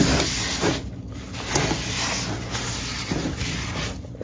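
Paper towel wiping a wet cast iron frying pan dry, in a few scratchy strokes, with one sharp knock near the start.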